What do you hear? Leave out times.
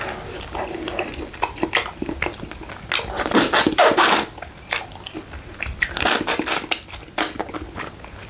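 Close-miked eating by hand: chewing, wet lip smacking and finger sucking in repeated bursts, with crunching of catfish head and banga soup.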